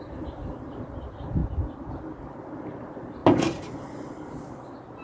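A stemmed beer glass being set down on a table: one short knock about three seconds in, against a quiet background.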